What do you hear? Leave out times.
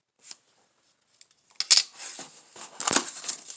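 Packing tape tearing off a cardboard shipping box and the flaps pulled open, with plastic air-pillow packing crinkling, in an uneven run of tearing and rustling bursts.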